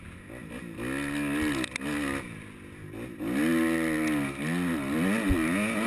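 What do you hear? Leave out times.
Kawasaki KX250F four-stroke single-cylinder motocross engine, heard from a helmet-mounted camera, revving up hard and dropping off again and again as the throttle is opened and closed along the track.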